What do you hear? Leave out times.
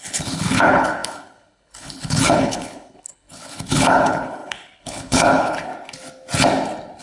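Chef's knife cutting raw potato on a wooden cutting board, dicing stacked slices into small cubes.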